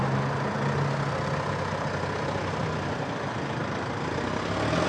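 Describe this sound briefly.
Vehicle engine running steadily at low revs.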